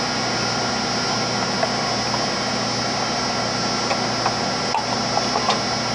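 Steady electrical hum with several fixed tones under a light hiss, with scattered faint clicks and taps and one sharp click about four and a half seconds in.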